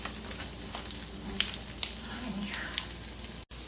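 Zucchini strips sizzling steadily as they fry in oil on a stovetop griddle, with a few light clicks. The sound drops out briefly near the end.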